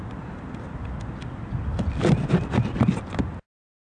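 Knife slitting the packing tape on a cardboard box: quiet handling at first, then about two seconds in a quick run of scratchy rips and taps against the cardboard. The sound cuts off suddenly near the end.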